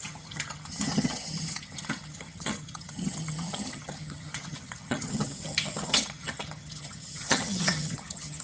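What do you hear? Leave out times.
Nano exotic American bully puppies nursing from their mother: wet sucking and smacking clicks.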